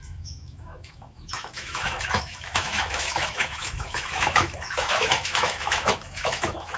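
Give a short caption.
Water splashing and sloshing in a plastic basin as a young macaque paddles and washes itself in it, in two long bouts; faint bird chirps in the quieter gaps.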